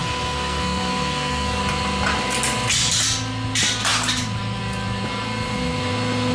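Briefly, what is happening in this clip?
Hydraulic press crushing a chrome-plated metal part.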